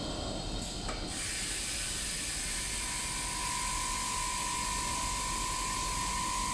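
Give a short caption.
Glass CNC drilling machine at work on a glass sheet.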